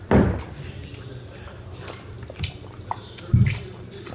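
Two knocks of a drinking glass on a wooden table: a sharp one just after the start and a duller, lower one about three seconds later, with faint chewing of jelly beans between.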